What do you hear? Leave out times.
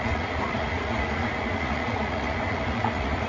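Steady hum of a bus engine, with a few faint ticks over it.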